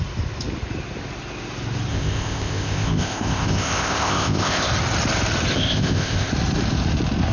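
Road traffic going by: a steady rushing sound of a vehicle that grows louder from about one and a half seconds in, with wind buffeting the microphone.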